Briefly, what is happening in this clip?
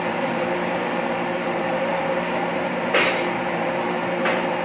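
Steady machine hum of kitchen equipment, holding several fixed tones.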